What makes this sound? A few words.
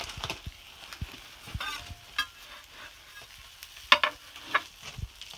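frying pan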